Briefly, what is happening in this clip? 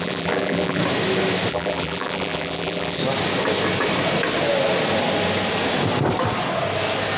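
Steady rumbling background noise with many scattered clicks and knocks from hand tools, including a screwdriver, being handled.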